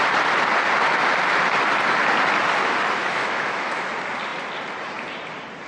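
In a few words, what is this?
audience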